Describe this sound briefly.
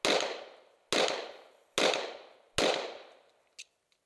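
Handgun shots fired in three quick strings.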